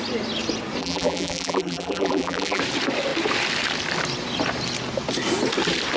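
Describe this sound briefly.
A steady low motor hum with scattered short knocks and clatters, with faint indistinct voices in places.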